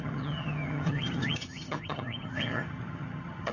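A small bird calling: one falling whistle about half a second in, then a run of about six quick hooked chirps, roughly four a second. A sharp knock about a second in, then a few lighter knocks, over a low steady hum that fades halfway through.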